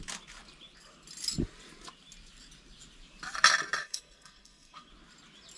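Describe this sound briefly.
Stainless-steel kitchenware clinking and knocking as a small steel bowl and spoon are handled over a steel plate on a concrete floor: a few scattered clinks.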